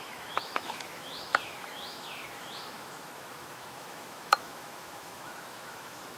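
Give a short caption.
Songbirds singing over faint outdoor background noise: repeated short slurred whistled phrases and brief trills, high in pitch.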